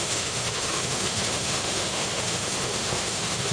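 Steady hiss and splatter of a strong hose jet of water spraying onto an Asian elephant's trunk.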